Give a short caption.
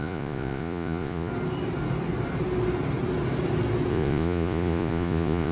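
Electric commuter train running.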